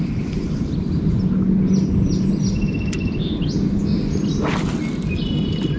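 Outdoor lake ambience: scattered short bird chirps over a steady low rumble, with one faint click about four and a half seconds in.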